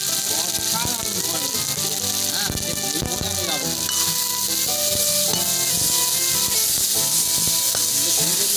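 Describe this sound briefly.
Spice paste of onion, garlic, ginger, tomato and chilli powder frying in oil in a pan: a steady sizzle, with a spatula stirring and scraping through it in repeated strokes. The masala is being fried down, the stage before the oil separates from it.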